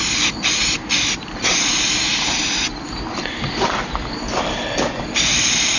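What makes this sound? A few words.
spray paint can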